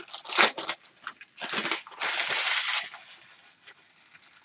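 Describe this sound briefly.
Foil trading-card pack wrappers crinkling and tearing as packs are ripped open by hand, in irregular rustling bursts with short pauses.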